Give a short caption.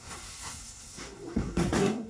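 Knocks and clunks of objects being handled in a workshop.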